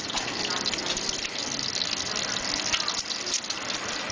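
An egg frying in hot oil in a wok: a steady sizzle with dense crackling and spitting.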